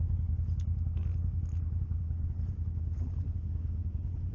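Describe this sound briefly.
ATV engine idling with a steady, deep hum.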